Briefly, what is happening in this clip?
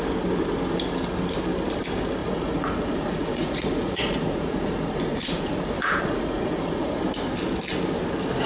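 Small kitchen knife peeling the skin off raw broccoli stems and trimming florets over a plastic bowl: scattered crisp snips and scrapes.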